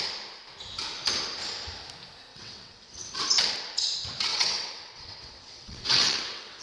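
Squash rally: the ball cracking off rackets and the walls about once a second, mixed with short high squeaks of court shoes on the wooden floor.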